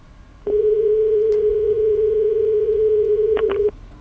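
Telephone line tone after a dropped call: a single steady tone comes in about a second in, holds for about three seconds, and cuts off with a couple of short clicks just before the end. It is the sign that the caller's line has disconnected.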